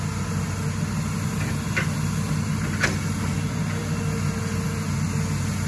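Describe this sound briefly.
Hitachi Zaxis 210 F amphibious excavator's diesel engine running steadily while it digs.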